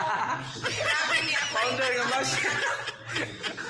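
A man chuckling and laughing behind his hand while a woman talks loudly over him.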